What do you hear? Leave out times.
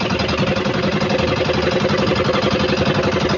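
Outrigger boat's engine running steadily under way, over a broad hiss of wind and water.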